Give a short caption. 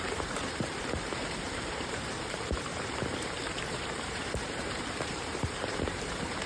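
Steady rain: an even hiss, with scattered sharp drops striking close by at irregular moments.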